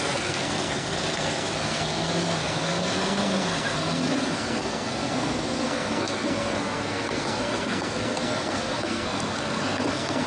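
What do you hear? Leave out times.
Steady background din of a street-side stall with faint distant voices. Light clicks and scrapes of a metal spoon stirring pancake batter in a plastic tub.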